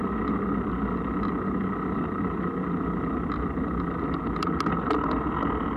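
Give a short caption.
Mountain bike riding along a path: steady rolling and riding noise, with a few short knocks and rattles from bumps.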